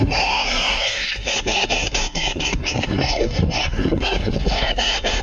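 Baby laughing: a long high squeal about half a second in, then quick runs of giggling.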